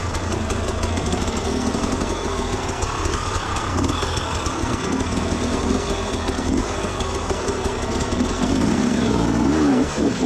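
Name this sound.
motorcycle engine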